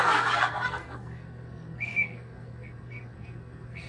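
Whistling: a loud breathy blow that fades by about a second in, then two short high whistled notes about two seconds apart, the second falling slightly in pitch.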